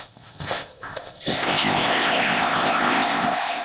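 Well water poured from a plastic pitcher into the upper stainless-steel chamber of a Berkey gravity water filter: a steady pouring splash that starts about one and a half seconds in, after a near-silent moment.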